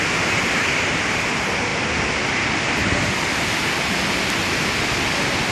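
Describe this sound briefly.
Fast mountain river whitewater rushing over boulders in a high current: a steady, unbroken rush of water.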